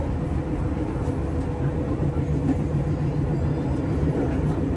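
A moving road vehicle with a steady low rumble, loudest in the bass.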